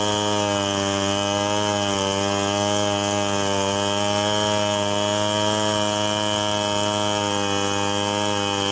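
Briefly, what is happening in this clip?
Large two-stroke chainsaw, an assembled saw of the Stihl 070 type, held at full throttle while ripping lengthwise through a log in freehand milling. Its pitch wavers slightly as the chain bites into the wood.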